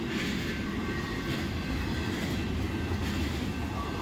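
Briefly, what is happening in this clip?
Intermodal freight train of double-stack container and trailer-carrying well cars rolling past at a steady speed: a continuous rumble of steel wheels on rail with repeated clicks as wheels cross rail joints.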